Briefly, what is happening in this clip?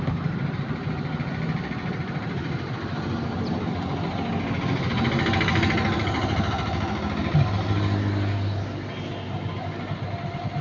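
Road traffic: vehicle engines running steadily.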